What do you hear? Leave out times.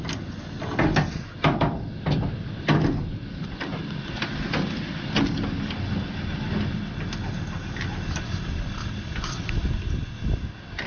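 Metal clanks and knocks of a small trailer's drawbar, jockey wheel and coupling being handled and lowered onto a tow ball, scattered through the stretch over a steady low rumble.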